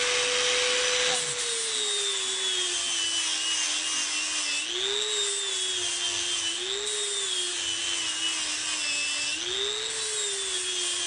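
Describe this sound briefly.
Electric angle grinder with a flap disc grinding a water buffalo horn. The motor's whine sags in pitch each time the disc bears down on the horn and climbs back when it is eased off, about a dozen times, over a steady hiss of grinding.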